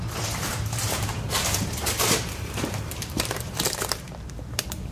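A beeswax tack cloth being handled and unfolded, crinkling irregularly for about four seconds, then going quieter near the end.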